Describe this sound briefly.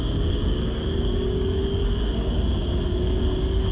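Motorcycle engine at speed on a track lap, heard through heavy wind rush on an onboard microphone. The engine note climbs repeatedly as the rider accelerates out of corners and up through the gears.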